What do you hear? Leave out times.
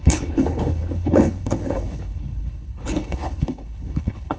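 Silicone spatula stirring thin cake batter in a stainless steel bowl: soft scraping and sloshing with irregular light clicks and taps of the spatula against the bowl.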